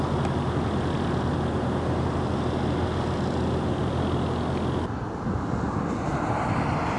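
Highway traffic heard from the roadside, a steady low rumble of vehicles on the road. A car approaches and grows louder in the last few seconds.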